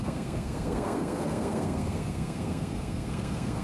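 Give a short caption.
Motorcycle engine running at road speed, with a steady rush of wind over the microphone.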